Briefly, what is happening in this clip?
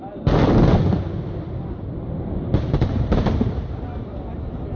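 Aerial fireworks display.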